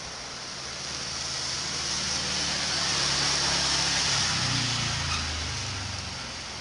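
A motor vehicle passing by: engine hum and road noise swell to a peak about four and a half seconds in, then fade away.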